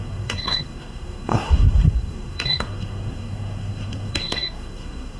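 Control-panel buttons of an ERGO FS 1677 floor fan clicking, each press answered by a short high beep, three times. Between the second and third beep the motor hums briefly, then stops: the fan keeps cutting out, which the repairer suspects is a power-supply fault. A brief handling thump comes about one and a half seconds in.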